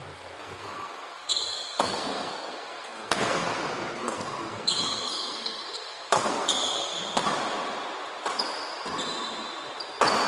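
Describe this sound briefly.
Badminton rackets hitting a shuttlecock in a long doubles rally.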